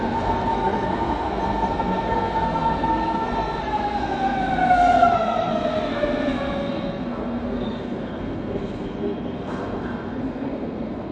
S-Bahn Berlin - S-Bahn trains arrives in station (with a roof, there is noticeable echo from it) - doors opening, annoucments ("S7 nach Ahrensfelde", "Zurückbleiben bitte") closes doors and departs.